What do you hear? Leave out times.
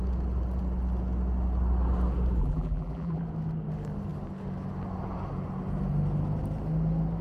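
1953 MG TD Mark II's four-cylinder engine pulling the car along the road, heard from the open cockpit together with exhaust and road noise.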